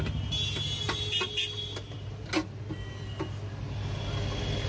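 Electric motor of a JEEVA mini sugarcane juice machine running with a steady low hum, its grooved steel rollers turning. Over it come a metallic rattle and scrape from about half a second to two seconds in, and several sharp clicks, the loudest about two and a half seconds in.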